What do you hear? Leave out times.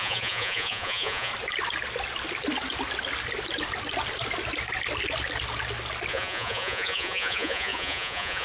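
Shallow stream running over rocks: a steady rush of trickling, splashing water.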